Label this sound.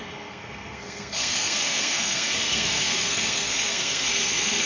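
hiss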